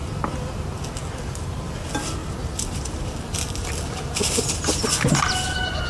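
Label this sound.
chicken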